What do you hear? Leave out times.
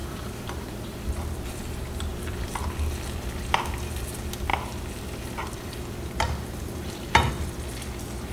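Sugar syrup bubbling and sizzling in a skillet as a skewer of fruit is turned through it to coat it for tanghulu, with scattered light clicks of the skewer against the pan.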